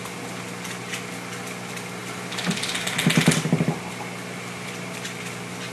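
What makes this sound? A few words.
clicking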